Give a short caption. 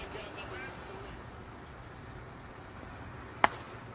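Spectators' voices at a baseball game.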